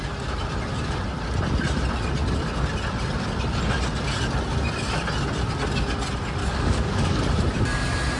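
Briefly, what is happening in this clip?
Loud, heavy low rumbling for the first two-thirds, dropping suddenly to the steady idle of a small Hokuriku Juki Kogyo narrow-gauge diesel locomotive. A few brief high chirps come just after the drop.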